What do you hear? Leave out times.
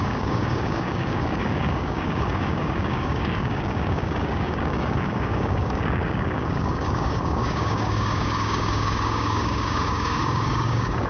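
A vehicle's engine running steadily on the move, with steady road and wind noise over it.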